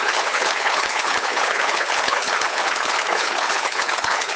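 Theatre audience applauding, a dense, steady clatter of many hands clapping.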